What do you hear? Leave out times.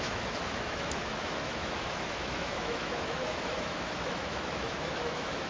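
Steady rain from a thunderstorm falling in an even hiss, with a few faint ticks of individual drops.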